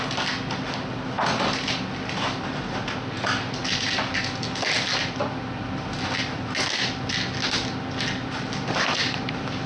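A kitten crinkling and rustling a sheet of paper, in irregular crackly bursts with short pauses between them.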